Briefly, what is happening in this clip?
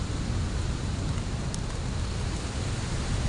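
Fire burning in a fire pit: a steady low rushing with a few small crackles and pops scattered through it.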